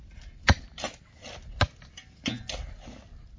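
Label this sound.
pickaxe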